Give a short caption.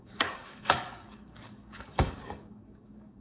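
Four sharp knocks and clatters of kitchenware.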